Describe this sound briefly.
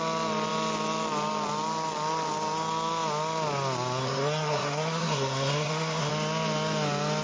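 Zenoah BCZ261 brush cutter's 25.4 cc two-stroke engine running as its nylon cutter head cuts grass, the pitch dipping and recovering under load.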